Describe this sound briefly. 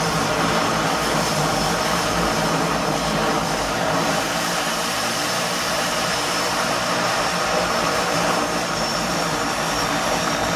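The turboprop engines of a de Havilland Canada DHC-6 Twin Otter floatplane running steadily, with a loud propeller drone and a high turbine whine.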